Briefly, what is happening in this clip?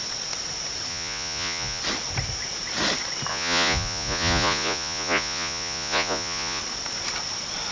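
Jute rope rustling and rubbing as it is looped and knotted around the crossbar of a lashed-stick pack frame.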